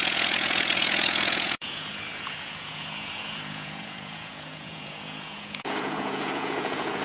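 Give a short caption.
Dyke Delta homebuilt delta-wing airplane's piston engine and propeller running, heard close up as it taxis.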